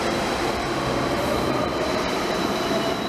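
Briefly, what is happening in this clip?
Danhai light rail tram running on its track.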